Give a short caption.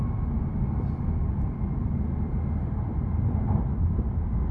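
Cabin noise inside a Tohoku Shinkansen high-speed train running at speed: a steady low rumble of the running gear.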